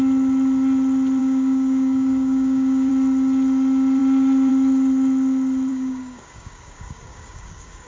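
Wooden end-blown flute holding one long, steady low note, which stops about six seconds in, leaving a pause with only a faint low rumble.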